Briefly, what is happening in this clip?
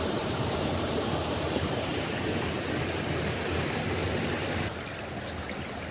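Clear mountain stream running over rocks and a pebble bed, with a small cascade spilling into a pool.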